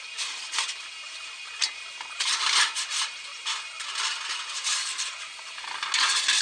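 Thin sheet metal rattling, clicking and scraping as it is slid into a box and pan brake and positioned under the clamping fingers. There is a sharp metallic click about one and a half seconds in, and bursts of rattling around three seconds and again near the end.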